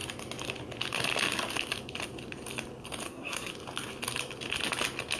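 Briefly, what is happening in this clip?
Foil wrapper of a trading-card pack crinkling as hands work it and peel it open, in a run of irregular small crackles.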